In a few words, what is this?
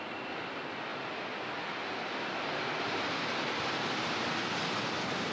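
jet airliner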